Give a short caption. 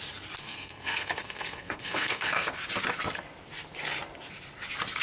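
Pages of a hardcover book being opened and turned by hand: paper rustling and swishing in irregular strokes, with sharp flicks and taps.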